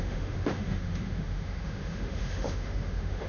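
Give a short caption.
Passenger train wheels rolling over the track, heard from aboard the moving train: a rapid, irregular clickety-clack of wheels over rail joints and points over a steady low rumble.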